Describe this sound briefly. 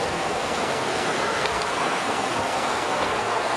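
Fast, muddy floodwater rushing and churning through the channel at very high velocity: a steady, loud rush of water.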